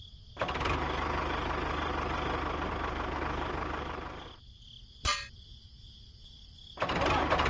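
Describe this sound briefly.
Tractor engine running in stretches, the sound typical of a tractor pulling a loaded trolley.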